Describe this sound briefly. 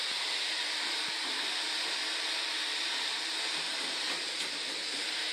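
Chimney sweep's soot vacuum running with a loud, steady rushing noise.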